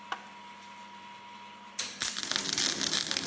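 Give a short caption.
Electra Beckum MIG welder humming at idle.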